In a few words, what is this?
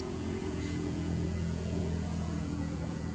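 engine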